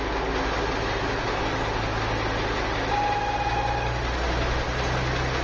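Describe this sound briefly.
Diesel engines of a coupled pair of ex-JNR KiHa 37 railcars idling while the train stands at the platform.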